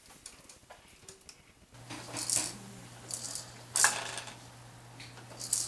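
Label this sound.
baby toy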